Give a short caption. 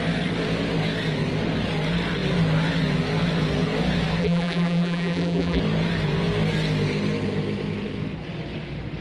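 Big-block V8 modified dirt race cars racing in a pack, their engines loud and continuous as cars pass close by one after another.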